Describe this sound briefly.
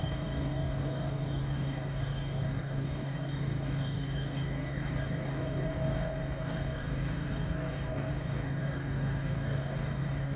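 Helicopter in flight heard from inside its cabin: a loud, unbroken drone of engine and rotor with a steady low hum and a thin high whine over it.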